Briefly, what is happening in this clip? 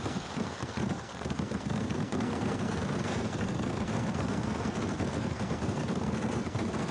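Kerala temple-festival fireworks (vedikkettu): a loud, unbroken barrage of firecrackers and shells bursting so fast that the bangs run together into a continuous rattle, with a few brief lulls.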